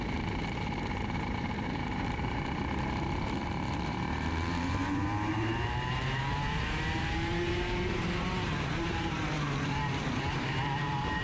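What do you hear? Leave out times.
IAME KA100 100cc two-stroke kart engine heard on board.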